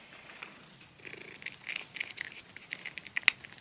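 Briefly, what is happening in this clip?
Domestic tabby cat eating food from a person's hand.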